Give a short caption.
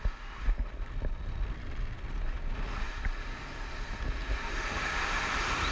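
Wind rushing over a helmet-mounted action camera's microphone as a skydiver descends under an open parachute canopy.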